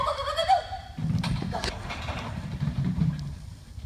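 A woman's high, wavering, wordless call of praise to a small dog at the end of an agility run, lasting about the first second. After it come softer thuds and shuffling of movement on artificial turf.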